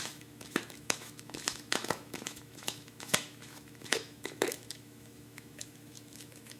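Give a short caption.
Hands opening a plastic supplement capsule bottle.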